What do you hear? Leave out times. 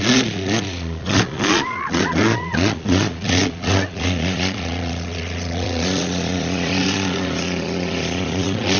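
1,500-horsepower competition monster truck engine running steadily.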